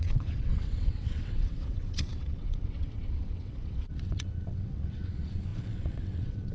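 Low rumble with a few sharp clicks as a baitcasting rod and reel are handled and cranked through a lure retrieve.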